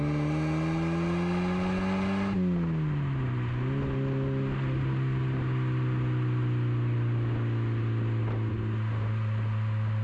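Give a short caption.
Exhaust note of a 1990 Mazda Miata's 1.6-litre four-cylinder engine through a Car Make Corn's V-III dual-tip exhaust, heard at the tips while driving.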